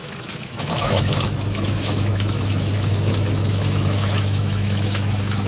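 Water pouring from a tap into the tub of a Toshiba semi-automatic washing machine. About half a second in, the wash motor starts with a steady hum and the pulsator turns, churning the water: it is being run against the water's resistance to work the stuck pulsator off its shaft.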